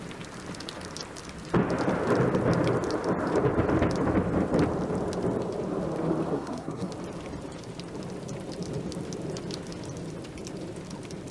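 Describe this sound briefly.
Heavy rain falling, with drops ticking against the glass.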